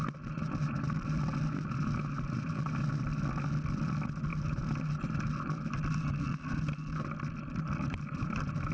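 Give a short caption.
Mountain bike ridden fast over a dirt trail, heard from a camera on the bike: a steady rumbling drone of tyres, rattling parts and wind on the microphone, with a constant low hum.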